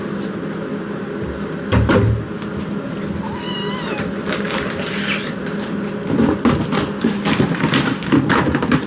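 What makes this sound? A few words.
kitten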